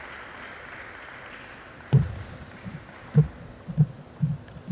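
Table tennis rally: the celluloid ball knocked back and forth off rubber-faced bats and the table. About six sharp, short hits come roughly half a second apart from about two seconds in, over a steady background hiss.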